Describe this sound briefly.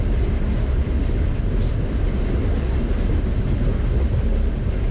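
Drone in fast forward flight, heard from its own onboard camera: a steady, loud low rumble of wind buffeting and motor noise on the microphone, unbroken throughout.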